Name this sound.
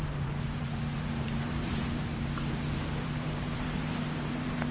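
engine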